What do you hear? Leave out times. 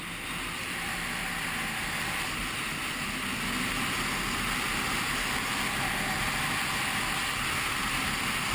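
Sea-Doo RXT 260iS jet ski accelerating away from slow speed, its engine rising in pitch and building to a loud steady high-speed run with wind and water rushing over a helmet-mounted microphone.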